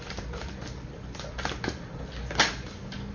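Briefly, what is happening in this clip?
Tarot cards being handled by hand on a tabletop as a card is drawn from the deck: a scattering of light clicks and taps.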